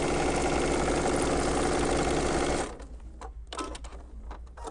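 Sewing machine stitching steadily at speed, stopping abruptly about three seconds in, followed by a few light clicks and handling sounds.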